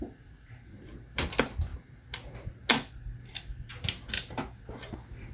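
Irregular sharp clicks and knocks as an RTX 3080 graphics card's metal bracket and edges bump against the PC case and its slot covers while it is worked into the PCIe slot. The loudest knocks come about one and a half and three seconds in. The card is not going in because the case's thumb screws were left in place.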